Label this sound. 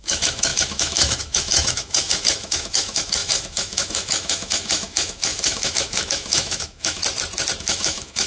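typewriter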